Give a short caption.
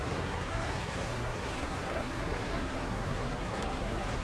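Wind buffeting the microphone over choppy water.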